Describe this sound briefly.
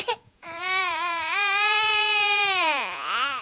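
A baby crying in wails.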